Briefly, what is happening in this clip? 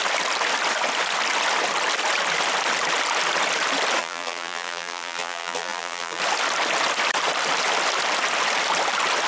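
Steady running water, as of a small stream: an even rushing hiss with no breaks or rhythm.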